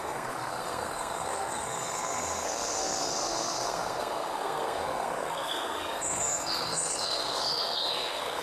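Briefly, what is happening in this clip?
Outdoor ambience.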